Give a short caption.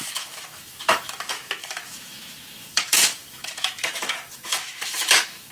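Handling noise from unpacking an M.2-to-SATA SSD adapter: a small cardboard box opened and a clear plastic tray and the plastic adapter enclosure taken out. Scattered rustles, clicks and taps.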